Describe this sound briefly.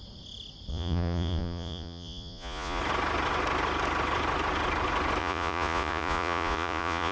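Crickets chirping in a steady pulsing trill.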